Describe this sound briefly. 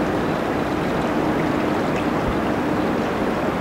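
River water running steadily under a bridge: an even, constant rushing sound.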